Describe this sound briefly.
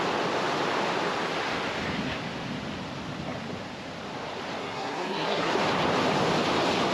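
Small sea waves breaking and washing up a sandy beach.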